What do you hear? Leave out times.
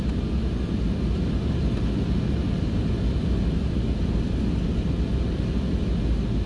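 Steady low rumble inside a jet airliner's cabin in flight: engine and airflow noise heard through the fuselage from a window seat.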